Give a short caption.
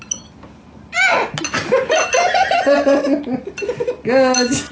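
Metal spoons clinking lightly against ceramic bowls as marshmallows are scooped.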